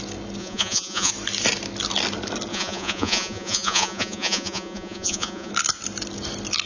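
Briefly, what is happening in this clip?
Biting and chewing raw soy-marinated crab legs: crisp crunching and cracking of the shells, many sharp cracks in quick succession.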